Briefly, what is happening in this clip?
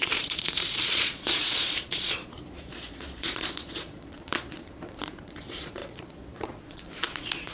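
Close-miked eating of steamed blue crab: shell cracking and meat being sucked and chewed in irregular short bursts.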